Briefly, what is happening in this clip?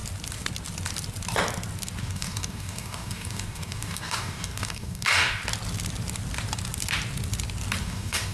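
Wood fire burning in a fireplace: a steady low rumble of the flames with scattered sharp crackles and pops.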